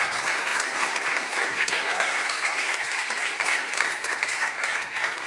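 Audience applauding: many hands clapping in a dense, steady patter that eases a little near the end.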